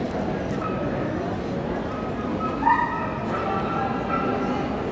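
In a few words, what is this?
dog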